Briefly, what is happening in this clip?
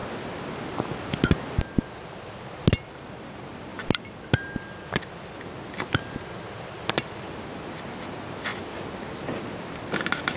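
Scattered sharp clicks and taps of hand-held gear being handled, a dozen or so spread irregularly.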